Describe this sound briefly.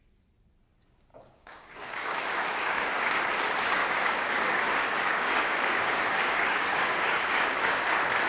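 Audience applauding.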